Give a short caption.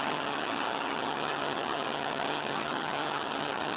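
Toy electric trains running on metal track: a steady rumble and whir of wheels and motors that does not let up.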